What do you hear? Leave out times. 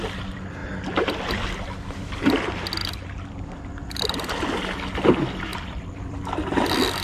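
Water splashing in irregular bursts as a hooked snook thrashes at the surface close in, over a steady low hum.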